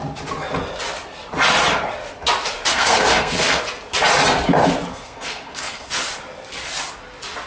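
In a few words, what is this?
hand plane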